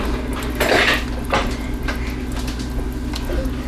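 A few sharp clinks and knocks of a utensil against a mixing container while soap batter is poured, the loudest about half a second in and another shortly after.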